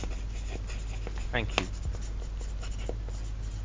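Light, irregular clicking and scratching from the far end of a phone call as a spelled-out email address is taken down, with a brief voice sound a little after halfway.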